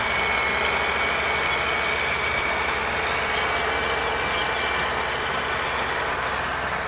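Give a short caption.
Remote-control toy excavator working its arm and bucket in soil: a steady mechanical whirring from its motors and gears.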